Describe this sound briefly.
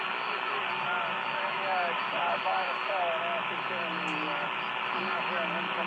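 Hallicrafters shortwave receiver playing band static through its loudspeaker: a steady hiss, cut off above the speech range, with a faint voice from a distant amateur radio station coming through it for most of the time.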